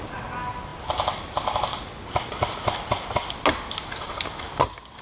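Scattered sharp clicks and ticks of an airsoft exchange, from airsoft guns firing and BBs striking around. Two louder cracks come near three and a half and four and a half seconds in, the second the loudest.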